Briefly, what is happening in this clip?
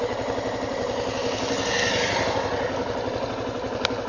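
An engine running steadily at a constant speed.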